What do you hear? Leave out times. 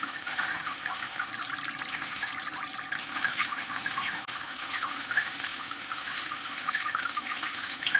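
Many thin streams of water pouring from a perforated PVC pipe onto the surface of a small aquarium, a steady rain-like splashing fed by a submersible pump.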